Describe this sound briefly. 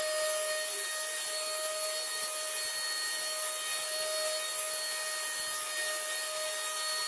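Paint spray gun spraying wood stain: a loud, even hiss with a steady motor whine under it, unbroken throughout.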